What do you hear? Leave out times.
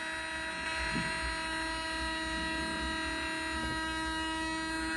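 Small battery-powered electric motor in a scale-model tractor, driving its PTO shaft with a steady whine.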